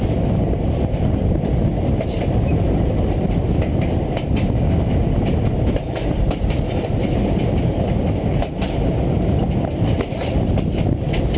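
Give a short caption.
Hershey electric train rolling along the track: a steady, loud rumble, with irregular clicks and knocks from the wheels passing over the rail.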